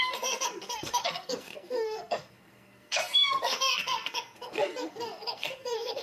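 Baby laughing hard in two long bouts of giggles, with a short pause about two and a half seconds in.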